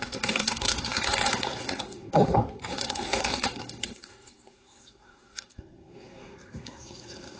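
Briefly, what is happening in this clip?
Plastic instant-noodle packets and sauce sachets crinkling and being torn open, in bursts.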